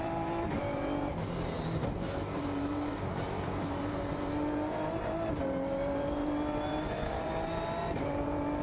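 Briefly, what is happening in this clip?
Ginetta G50 GT4 race car's V6 engine heard from inside the cabin under hard acceleration.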